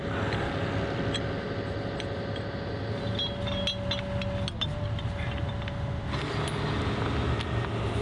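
Excavator's diesel engine running steadily nearby, with short metallic clinks of steel chain and shackles being hooked onto the bucket's lifting hook.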